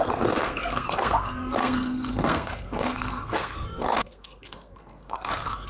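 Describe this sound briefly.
Close-miked crunching and chewing of candied strawberry tanghulu: the hard sugar shell cracks between the teeth amid wet chewing.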